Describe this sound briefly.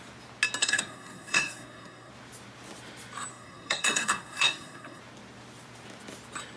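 Steel wrench clinking and clicking against the nut of a harmonic balancer installer tool as it is turned stroke by stroke to press a balancer onto a small-block Chevy's crankshaft. The metal clinks come in small scattered clusters over a faint steady hum.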